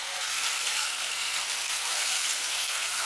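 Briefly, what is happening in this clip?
Lionel postwar 675 toy steam locomotive running on tinplate track: a steady hissing running noise from its motor and wheels.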